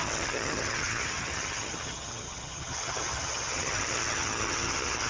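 Small waves from a calm sea breaking and washing up over shingle at the water's edge, the wash swelling, easing a little about halfway through, then swelling again.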